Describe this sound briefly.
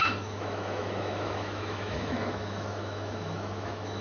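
Shetland sheepdog puppy barking in high-pitched barks at a running canister vacuum cleaner.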